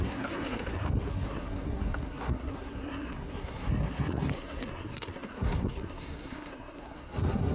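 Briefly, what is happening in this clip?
Mountain bike descending a dirt singletrack: tyres crunching over the dirt with the chain and frame rattling, and wind buffeting the camera mic.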